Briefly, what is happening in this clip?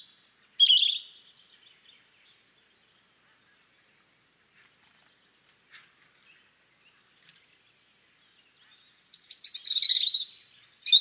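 European robin singing.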